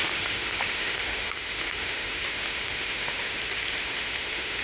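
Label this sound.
outdoor ambience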